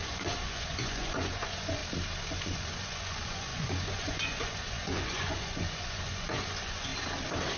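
Namak pare dough pieces deep-frying in hot oil in a kadai: a steady sizzle. A metal slotted spoon clinks and scrapes against the pan every second or so as the pieces are stirred.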